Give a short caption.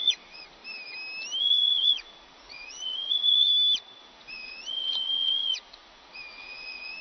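Bald eagle eaglets begging for food.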